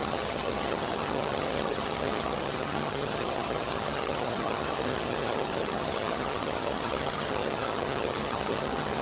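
Steady rush of water in a flooded drainage ditch, with water pouring in from an outlet in the wall.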